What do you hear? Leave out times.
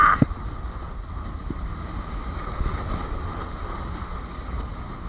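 Wind buffeting the microphone and water rushing past a banana boat towed at speed, a steady rush throughout.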